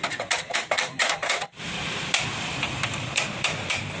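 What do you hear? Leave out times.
Hammer blows on the steel frame of a Honda EX5 motorcycle, struck at an uneven pace.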